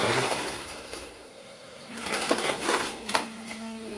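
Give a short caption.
Bissell upright vacuum cleaner running with a steady motor hum as it is pushed back and forth over carpet, sucking up plastic bottle caps and fake coins.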